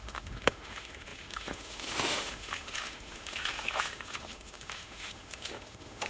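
Wet mud and water sloshing and squelching in a woven basket as it is scooped and worked by hand, with water trickling out through the weave and scattered small clicks. The sound swells briefly twice, about two and three and a half seconds in.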